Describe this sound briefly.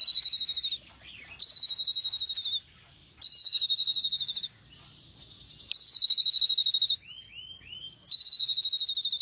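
Asian pied myna (jalak suren) singing in full voice.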